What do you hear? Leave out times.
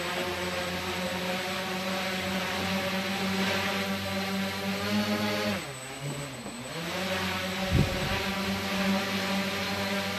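Electric motors and propellers of a tethered homemade quadcopter spinning up and running at hover, a loud steady whir of several tones.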